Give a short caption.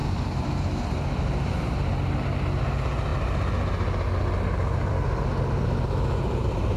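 Loram RG-404 rail grinder grinding the rail: a loud, steady roar of engines and grinding stones.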